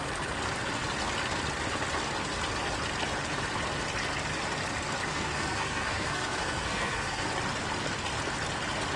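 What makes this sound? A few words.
running water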